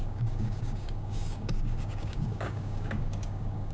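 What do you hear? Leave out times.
Irregular scattered clicks and taps of a computer keyboard and mouse, over a steady low hum.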